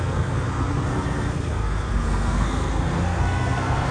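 Freightliner semi-truck's diesel engine running with a steady low rumble, heard inside the cab as the truck pulls away at low speed.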